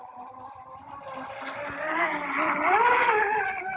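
Miss Geico 24 RC racing catamaran running at speed on a 6S battery, its electric motor whining. The whine swells as the boat passes close, peaks about three seconds in with its pitch rising and then dropping, and fades near the end.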